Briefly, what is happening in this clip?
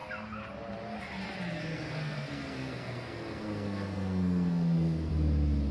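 Tuned Ford Fiesta ST (Stage 4) engine at racing speed round a sprint circuit, its note rising and falling with throttle and gear changes.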